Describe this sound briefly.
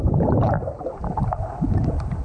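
Muffled underwater water noise picked up by a submerged action camera: an uneven low rumbling and gurgling as water moves around the camera, with the high end dulled.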